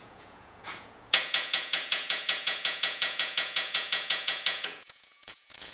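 Small hammer tapping fast and evenly on a thin high-carbon steel bar clamped on an anvil horn, packing powdered steel into its drilled holes. The taps start about a second in and run for about four seconds at roughly eight a second, each ringing metallically, followed by a few scattered light clicks.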